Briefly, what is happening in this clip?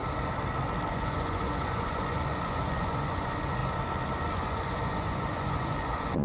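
Distant aerial fireworks shells bursting.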